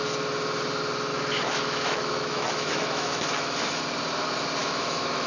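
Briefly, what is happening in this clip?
Steady, even machine hum of a motor running at constant speed.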